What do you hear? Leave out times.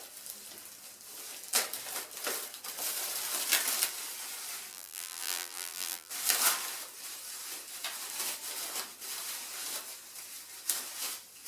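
Plastic wrapping being handled and unwrapped by hand, crinkling and rustling in irregular crackles.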